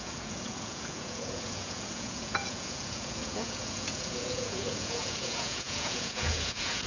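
Nihari masala and rogan sizzling and frying in a frying pan on a gas burner, a steady hiss that grows a little louder as the water in it cooks off. A spoon stirs and taps in the pan a few times.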